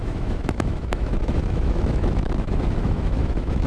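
Wind blowing hard on the microphone over the low rumble of a Honda NC750X motorcycle riding along a country road, with a few sharp clicks between half a second and a second in.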